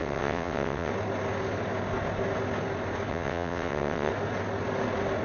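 Electric motor-driven churma-baati grinding machine running with a steady mechanical hum.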